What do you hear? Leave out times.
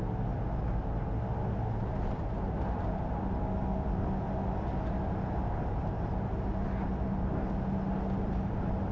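Hummer H1 driving along with its engine running as a steady low drone under road and wind noise, heard from the open-top cab.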